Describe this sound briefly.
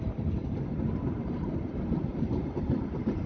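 Two coupled Tyne and Wear Metrocars pulling away from the platform and running past close by, wheels and motors rumbling with irregular knocks.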